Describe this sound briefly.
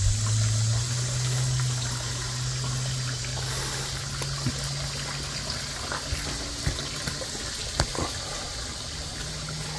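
Steady outdoor background hiss with a few faint clicks.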